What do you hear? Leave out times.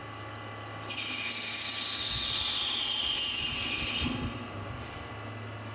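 Retrofitted CNC lathe running a repeated machining cycle on a small rod held in its chuck.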